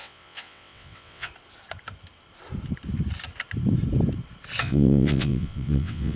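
Bolt-action rifle being handled: a few sharp metallic clicks from its action, then louder dull rustling and thumps from handling and movement beside it in the second half.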